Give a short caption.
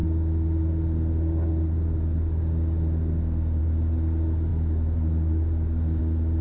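Cessna 172's engine and propeller droning steadily in the climb-out: an even low hum with a few steady tones above it.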